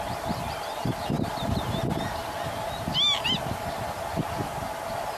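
A bird gives two short honking calls in quick succession about midway, the loudest sound here. Beneath it are soft, irregular low crunches from a water vole feeding on grass at close range, and faint high chirping of small birds in the first half.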